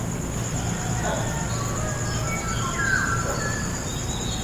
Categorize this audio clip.
Soundscapes > Urban